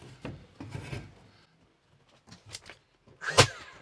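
A cut wooden board being worked into place between wooden framing studs: wood scraping and rubbing on wood with small knocks, then one sharp knock near the end.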